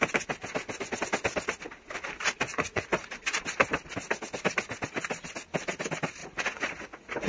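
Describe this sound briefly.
Large sheet of carbon-fibre-pattern adhesive vinyl wrap film crackling and rustling as it is lifted off the car roof and laid back down while being positioned. The crackles are rapid and irregular.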